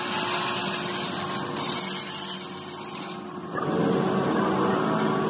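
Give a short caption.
Steel fabrication noise in a metal workshop.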